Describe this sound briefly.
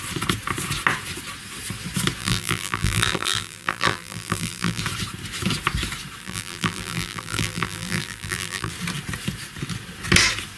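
Small screws being driven by hand into a plastic drainage pipe, with scattered clicks and knocks.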